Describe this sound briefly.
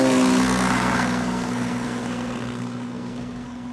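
Cessna 206 single-engine plane at takeoff power passing close and climbing away; its six-cylinder piston engine and propeller drone.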